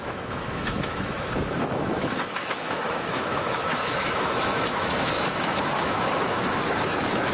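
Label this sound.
steam train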